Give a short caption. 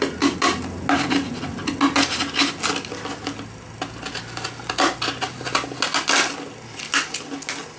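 Sharp chisel trimming cured epoxy flashing off the edges of a freshly moulded glassfibre glider fuselage: irregular sharp clicks, chips and short scrapes, some of them brief bursts of rapid clicking.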